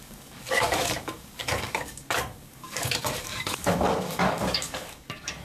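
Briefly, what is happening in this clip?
Water running and splashing in irregular bursts from a hanging push-rod washstand, with small clinks.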